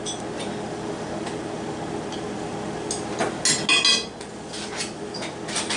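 Wooden chopsticks clicking and clattering against a ceramic bowl and tableware, a few light taps near the start and a louder cluster about three and a half seconds in, over a steady low hum.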